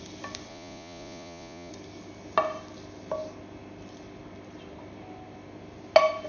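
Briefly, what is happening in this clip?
Wooden spatula stirring potatoes in a frying pan, knocking against the pan several times.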